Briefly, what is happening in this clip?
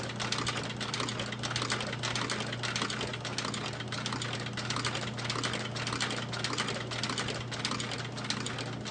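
American Straight Needle industrial leather sewing machine stitching through boot leather: a fast, even clatter of needle strokes over a steady motor hum.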